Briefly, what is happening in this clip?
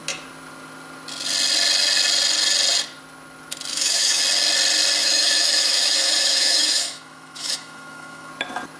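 A wood lathe spins a lignum vitae blank while a turning gouge profiles it. The cutting comes in hissing bursts.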